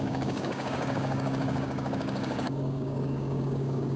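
Light helicopter running on the ground: engine hum with the fast, even chop of the main rotor. A little over halfway through the sound changes abruptly to the duller, steadier engine and rotor drone heard from inside the cabin.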